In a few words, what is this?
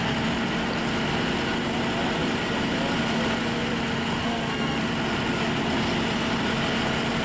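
fire truck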